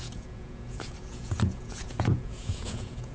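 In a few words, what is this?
trading cards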